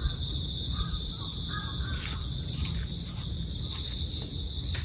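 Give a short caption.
A steady, high-pitched chorus of insects.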